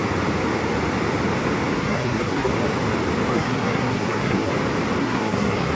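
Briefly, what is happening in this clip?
The Rhine Falls rushing.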